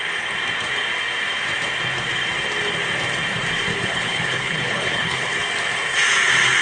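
Märklin H0 model trains running on the layout: a steady mechanical whir of model motors and wheels on track. About six seconds in, a louder hiss starts abruptly and lasts a little over a second.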